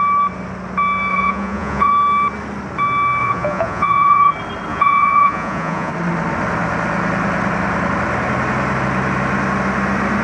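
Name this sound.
wheel loader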